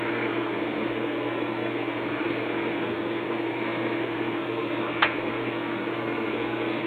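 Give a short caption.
A steady low machine hum.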